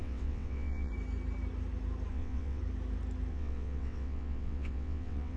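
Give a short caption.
Tofaş Doğan SLX's four-cylinder engine idling steadily, heard from inside the cabin.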